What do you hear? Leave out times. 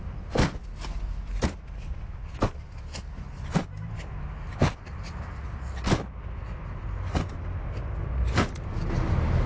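A shovel digging soil and throwing it into a steel wheelbarrow.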